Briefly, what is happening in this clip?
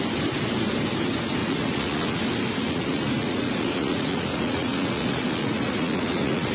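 River in flood: fast, muddy floodwater rushing past in a loud, steady rush of noise.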